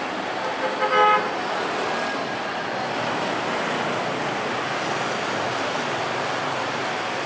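Steady street traffic with motorbikes and cars passing, and a short vehicle horn toot about half a second in, the loudest sound.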